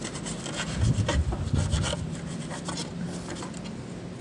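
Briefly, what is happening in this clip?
Cloth rubbing and scrubbing over a circuit board in quick scratchy strokes, cleaning the freshly soldered chip's pins so that any solder bridges can be seen.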